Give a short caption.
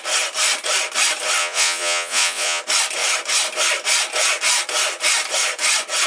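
A 26-inch E. C. Atkins No. 1 mitre box saw, a freshly sharpened and set steel backsaw, cutting a wooden block in a mitre box with steady back-and-forth rasping strokes.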